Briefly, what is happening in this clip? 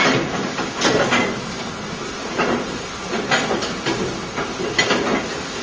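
Irregular knocks and clatters over a steady hiss: goats shifting and bumping in a metal-railed race during ultrasound pregnancy scanning.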